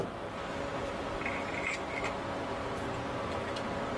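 Metal parts of an Audi automatic transmission clinking and knocking as they are handled, with a few sharp clicks, the loudest just after the start, over a steady background hum.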